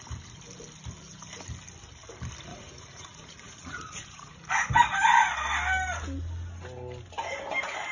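A rooster crows once about halfway through, the loudest sound here. Shorter clucking calls follow.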